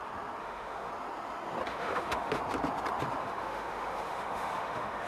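Handling noise of a car's boot floor cover being lowered over the spare wheel: a run of light clicks and knocks, then one sharp knock about five seconds in as the panel comes down.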